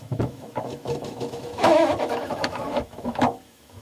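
Car gear shift linkage being worked: metal rods, levers and pivots clicking and clunking as they move, with a louder, longer clunk about two seconds in.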